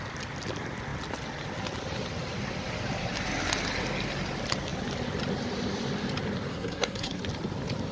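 Bus engine running as the bus drives up and passes close by, its low hum coming in about halfway through, over wind noise on the microphone and a few light clicks.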